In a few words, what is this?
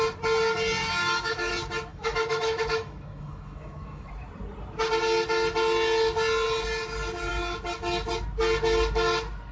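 vehicle horn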